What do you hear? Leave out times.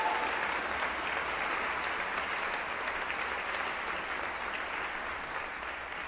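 Large audience applauding steadily in a concert hall: a dense, even patter of many hands clapping that holds for the whole stretch.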